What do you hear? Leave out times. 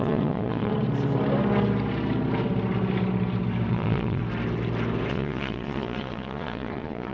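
Piston-engined warbirds flying past in formation: a Hawker Hurricane, a North American T-6 and a twin-engined Beech AT-11 Kansan.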